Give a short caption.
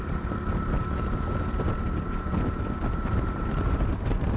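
Motorcycle engines running at road speed, heard from a moving motorcycle, with heavy wind rumble on the microphone.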